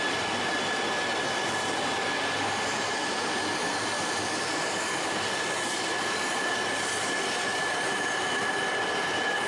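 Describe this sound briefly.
Coupled E2 and E3 series Shinkansen train pulling out and gathering speed alongside the platform.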